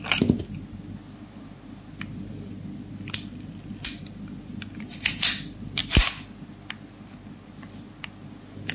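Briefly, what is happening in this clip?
Sharp metallic clicks and clacks of a handmade Star Super B-style 9 mm pistol being handled: the slide worked back and forth and the controls operated.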